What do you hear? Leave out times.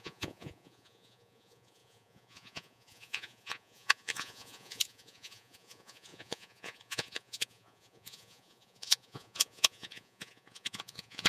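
Hands-on work taking apart a General Electric air conditioner for scrap metal: scattered clicks and clanks of metal parts.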